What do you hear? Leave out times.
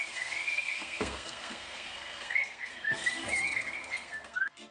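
Someone whistling a tune in three short phrases over a steady hiss.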